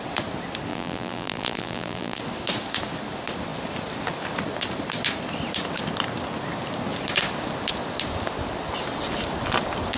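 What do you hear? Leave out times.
Wood campfire crackling.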